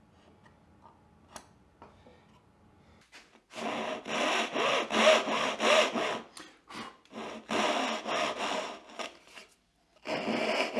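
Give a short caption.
Backsaw cutting dovetails by hand in an alder board: several bouts of quick, even rasping strokes with short pauses between them.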